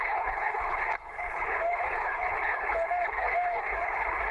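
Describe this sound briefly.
Yaesu transceiver receiving single-sideband on the 11-metre band: steady, narrow-band hiss with a weak, garbled voice of a distant station barely rising out of the noise.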